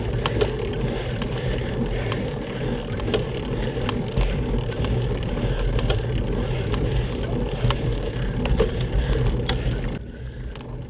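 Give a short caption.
Rolling road noise and wind on the microphone from a bicycle moving along a paved road, with scattered sharp ticks and clicks throughout.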